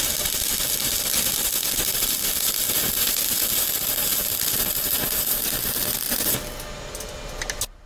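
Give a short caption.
Stick-welding arc crackling steadily as a thin 2 mm electrode runs at low amperage (40 A, DCEN) on thin sheet metal, a setting meant to avoid burning through.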